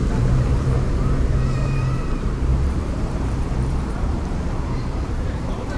R. Canuto Abreu - Vila Reg. Feijó, São Paulo - SP, 03336-060, Brasil - Domingo no Ceret